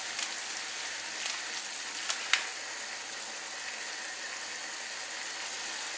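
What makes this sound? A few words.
simmering pan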